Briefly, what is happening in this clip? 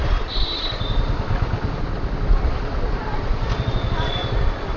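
Motorcycle engine running at low speed in dense street traffic, with short horn toots from other vehicles sounding again and again.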